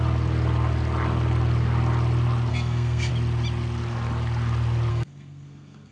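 A loud, steady low hum with many overtones that cuts off suddenly near the end, with a few short high chirps in the middle.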